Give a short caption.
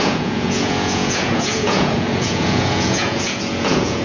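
Semi-automatic stitching machine for woven PP bags running at work: a steady motor hum under continuous fast mechanical clatter, with frequent sharp clacks as the machine stitches bags and throws them onto the stack.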